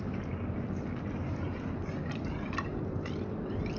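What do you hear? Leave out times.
Water poured in a thin stream from a clear plastic jar into the open end of a hose, trickling with scattered small drips and splashes, filling the hose to prime it for siphoning. A steady low background rumble runs underneath.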